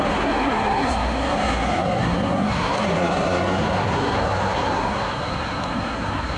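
Road traffic passing on the roadway, a steady rush of tyre and engine noise that swells and fades as cars go by.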